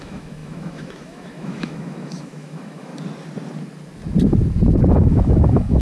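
Wind buffeting the microphone: a loud, rough rumble that sets in about three and a half seconds in and covers everything else. Before it, only a few faint clicks.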